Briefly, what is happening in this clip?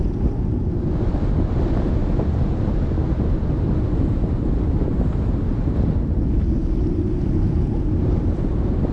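Steady wind buffeting the microphone, with water rushing along the hull of an Albin Vega sailboat under sail, now and then swelling briefly.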